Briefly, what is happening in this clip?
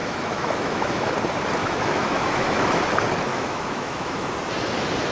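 Steady rush of fast-flowing river water.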